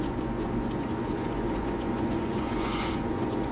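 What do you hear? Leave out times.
A steady background hum with several fixed tones.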